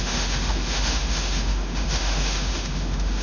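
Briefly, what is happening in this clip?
Rustling and crinkling of a bag and plastic snack packaging being rummaged through and handled, a continuous run of small crackles over a low steady hum.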